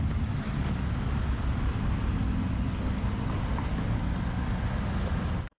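Steady street traffic noise with a strong low rumble of passing cars, cutting off suddenly near the end.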